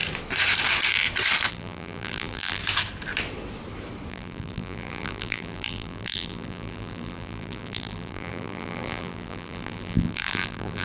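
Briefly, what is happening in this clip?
Small Lego-compatible plastic building bricks clicking and clattering as they are handled and pressed together, in irregular clusters with short pauses.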